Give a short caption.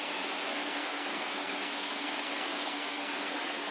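PET bottle label separator and its feed conveyor running: a steady, even rush of machine noise with a constant hum.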